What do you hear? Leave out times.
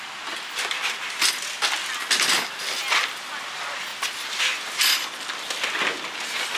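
Metal clatters and knocks of a folding table's tubular steel legs being swung open and set down on pavement, a few sharp knocks scattered through, over background voices.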